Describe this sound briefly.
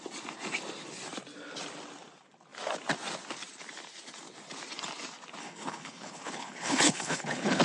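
Nylon fabric rustling and crinkling as an inflatable camping pillow in its pillowcase and a sleeping bag are handled.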